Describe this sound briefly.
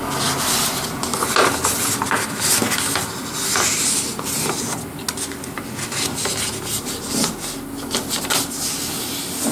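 A sheet of 80 g/m² office paper being folded and creased by hand, sliding on a wooden tabletop: irregular rustling and rubbing with sharp crackles as the fold is pressed flat.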